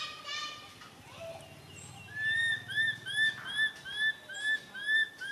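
An animal calling: two loud high cries falling in pitch at the start, then a run of about nine short, arched, whistle-like calls, about two a second.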